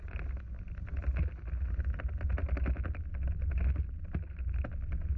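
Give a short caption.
Wind buffeting the microphone in a loud, gusty low rumble, over the hiss of water running past the hulls of a NACRA 5.0 catamaran under sail.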